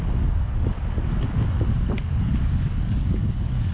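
Wind buffeting the microphone: a loud, steady low rumble with no clear pitch.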